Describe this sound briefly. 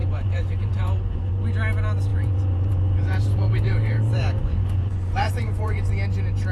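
Steady low drone of the turbocharged 1995 Mazda Miata's 1.8-litre four-cylinder and its road noise while cruising.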